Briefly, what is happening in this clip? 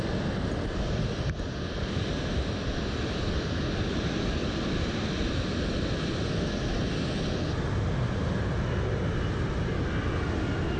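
Military transport aircraft engines running.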